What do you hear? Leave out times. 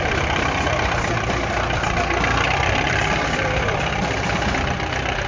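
DT-75 crawler tractor's diesel engine running steadily while the tractor pushes manure with its dozer blade.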